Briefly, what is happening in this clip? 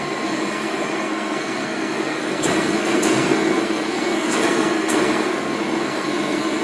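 Handheld smoking gun's small fan motor running steadily as it pushes smoke through its hose into a covered bowl.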